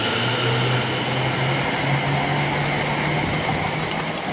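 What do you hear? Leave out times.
Electric multiple-unit passenger train running past close by, with a steady high whine from its running gear.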